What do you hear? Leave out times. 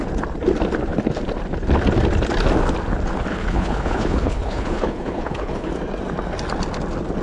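Mountain bike rolling down a rough dirt trail: tyres crunching over gravel and stones, with the frame and chain rattling in many short knocks and wind rumbling on the microphone.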